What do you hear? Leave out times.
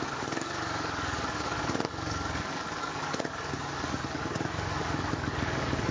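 350cc speedway motorcycle engine running as the bike laps a dirt oval, the engine note rising and falling through the turns.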